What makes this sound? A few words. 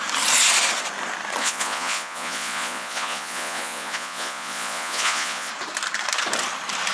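ice skates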